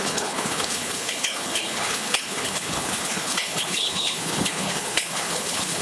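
Fat sizzling steadily on a hot flat iron griddle, with a few sharp clicks and knocks over it.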